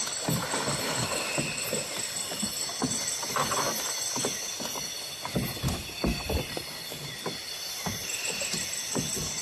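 Irregular knocks and bumps against a small boat's hull, over a steady high chirring of night insects.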